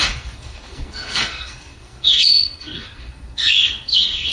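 Ceramic bowl and plate being handled, giving a few short scrapes and squeaks; the two clearest come about halfway and near the end.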